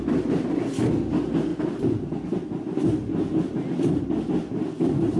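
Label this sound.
drums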